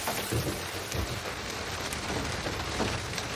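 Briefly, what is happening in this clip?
Steady rain with several low rumbles of thunder.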